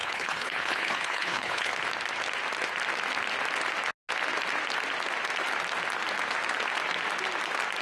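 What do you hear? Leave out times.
Concert-hall audience applauding.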